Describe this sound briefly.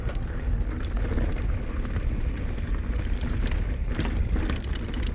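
Pivot Switchblade mountain bike ridden fast over a rocky trail: tyres crunch over loose stone, and there are many small knocks and rattles from the bike on the bumps. Wind rumbles steadily on the microphone.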